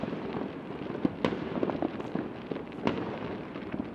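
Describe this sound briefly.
Distant aerial fireworks bursting.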